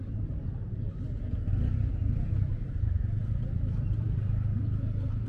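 A motor vehicle engine running with a low, steady rumble that gets louder about one and a half seconds in, over a background murmur of voices.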